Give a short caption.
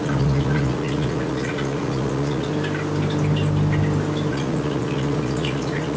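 Aquarium water circulating: faint, irregular trickling and dripping with many small scattered pops, over a steady low hum.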